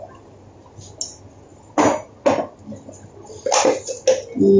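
A few sharp clinks of a metal spoon against a glass bowl as spice powder is shaken in, with quiet room tone between them.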